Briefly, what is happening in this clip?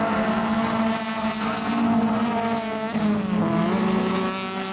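Drift cars' engines revving up and down hard, over the hiss of tyres squealing as they slide.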